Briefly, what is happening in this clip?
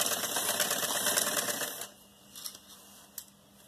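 Sewing machine stitching the sleeve seam into the kurti's armhole.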